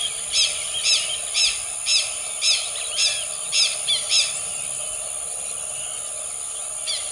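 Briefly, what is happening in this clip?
Wild birds calling.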